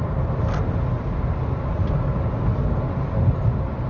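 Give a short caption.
Steady road noise inside the cabin of a Honda Civic cruising on the highway: a continuous low tyre-and-engine rumble.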